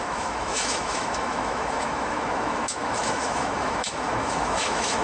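Two sharp clicks about a second apart as a click-on garden hose connector is fitted to the adapter on top of a copper pipe ground rod. A steady hiss runs underneath.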